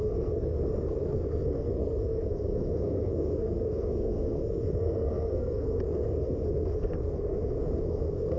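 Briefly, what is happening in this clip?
Wind rushing over the microphone and tyre noise of a bicycle riding through rain on wet pavement, a steady loud rumble.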